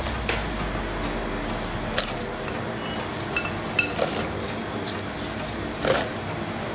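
A utensil stirring thick egg-and-oat batter in a glass bowl, with a few sharp clicks and clinks against the glass, and chopped vegetables dropped onto the wet batter.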